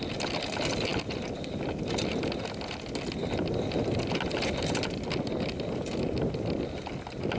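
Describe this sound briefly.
Mountain bike rolling fast down a dirt forest trail.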